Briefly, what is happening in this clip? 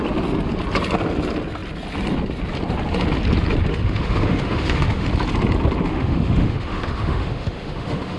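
Wind buffeting the microphone and tyre rumble from a mountain bike riding down a dirt trail, swelling and easing with speed, with a few sharp clicks and rattles.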